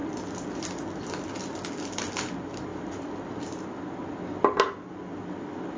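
Plastic wrap being peeled and crinkled off a 9-volt battery: a run of small crackles in the first couple of seconds, then two sharp clicks near the end, over a steady low hum.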